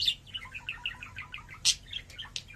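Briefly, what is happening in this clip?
Budgerigar warbling and chattering.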